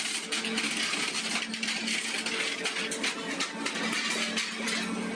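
Scrap metal clinking and rattling in a hydraulic scrap shear's feed box: a dense run of sharp metallic clinks, over a steady hum that comes and goes.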